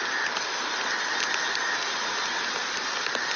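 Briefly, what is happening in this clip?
Night nature ambience.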